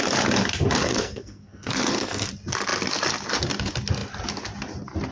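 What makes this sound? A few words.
rummaging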